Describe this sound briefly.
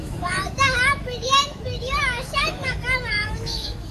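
A young girl's high voice declaiming loudly into a microphone in short phrases, with wide sweeps of pitch, over a low steady rumble.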